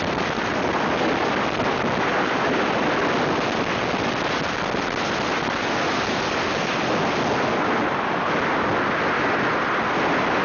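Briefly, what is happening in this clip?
Steady, loud rush of wind on the microphone and water spray from a motorboat underway.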